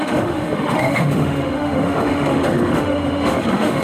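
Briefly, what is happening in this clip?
SHS 81 hydraulic rock breaker on an excavator hammering rock, a fast, even stream of chisel blows over the running excavator engine.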